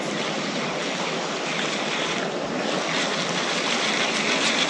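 Steady rushing wash of moving water in a creek current, with light wind, growing slightly louder near the end.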